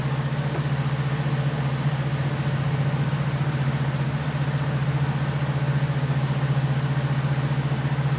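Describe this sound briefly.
Steady low hum of a running electric motor in a workshop, unchanging throughout.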